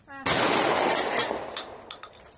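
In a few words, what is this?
shotgun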